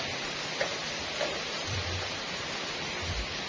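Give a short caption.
Steady rain falling on pavement and leaves, an even hiss throughout. Under it, low rumbles come and go.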